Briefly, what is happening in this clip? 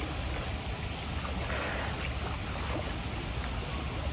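Steady outdoor background noise: a low rumble under an even, water-like hiss, with no distinct calls or knocks standing out.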